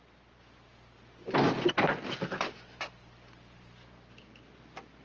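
A door being opened and shut: a quick cluster of knocks and rattles lasting about a second, then a single click, and a fainter click about two seconds later.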